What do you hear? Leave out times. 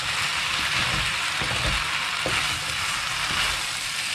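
Instant noodles stir-frying in a hot pan: a steady sizzle with the scrape and click of a utensil stirring them.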